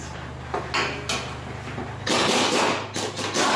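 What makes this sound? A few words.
metal clatter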